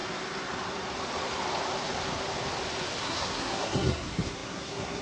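Steady wind noise on the microphone over a faint, steady hum of the distant double-headed diesel locomotives approaching. A brief low thump of wind on the microphone comes about four seconds in.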